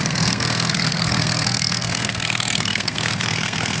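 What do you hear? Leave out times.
P-51 Mustangs' Packard Merlin V-12 engines running steadily at taxi power, with the propellers turning over, as the fighters taxi past one after another.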